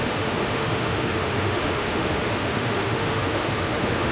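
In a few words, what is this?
waterfall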